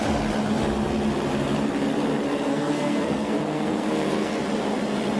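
EHang 184 passenger drone's electric rotors humming steadily in flight: a few held tones over a rushing whir of the propellers.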